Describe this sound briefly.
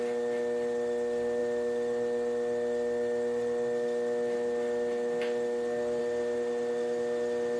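Electric potter's wheel motor running at a constant speed, a steady electric hum.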